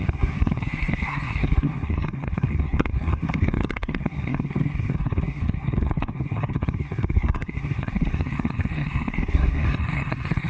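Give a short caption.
Off-road vehicle driving fast over a rough dirt track: a loud, steady rumble of wind buffeting and jolting on a low-mounted camera, with little clear engine note.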